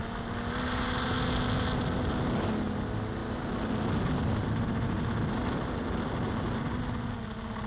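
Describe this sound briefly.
DJI Phantom quadcopter's motors and propellers humming, their pitch rising and falling as the flight controller adjusts motor speed.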